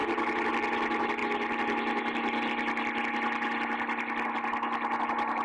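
A steady, buzzing drone holding a fixed pitch. It changes abruptly about a third of half a second in.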